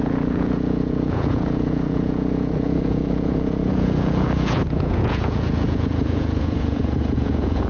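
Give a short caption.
ATV engine running steadily under way, its pitch shifting a little with the throttle, with a few sharp knocks as it crosses the rutted dirt road.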